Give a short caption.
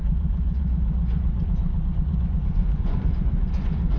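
Truck engine running steadily with a low, pulsing note.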